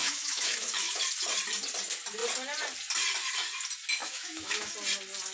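Food sizzling as it fries in a pan on a gas stove, with a metal spatula scraping and clinking against the pan as it is stirred.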